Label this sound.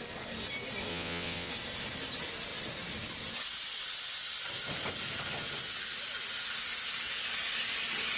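steam locomotive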